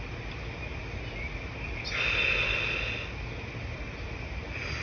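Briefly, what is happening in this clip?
Insects buzzing steadily over a low outdoor rumble.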